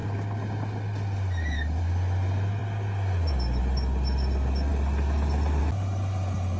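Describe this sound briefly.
Komatsu D51P crawler bulldozer's diesel engine running steadily as it pushes earth.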